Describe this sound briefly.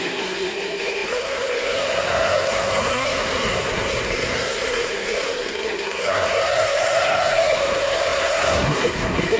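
Onboard recording of a ZMR250 quadcopter's four T-Motor 1806 2300kv brushless motors spinning 5x4.5 props: a buzzing whine of several close tones that swoops up and down with the throttle through the flight.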